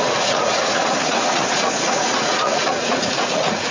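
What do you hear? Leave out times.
GNR N2 class 0-6-2 tank steam locomotive passing close by, with steam hissing and wheels clattering on the rails.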